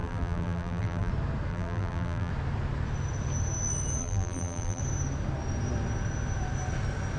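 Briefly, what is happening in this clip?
Car driving through city traffic.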